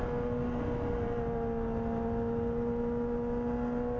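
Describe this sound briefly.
2023 Kawasaki ZX-6R's 636 cc inline-four running at steady, high revs under way.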